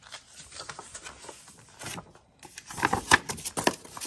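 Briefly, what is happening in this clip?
A large folded paper guide sheet being pulled out and unfolded.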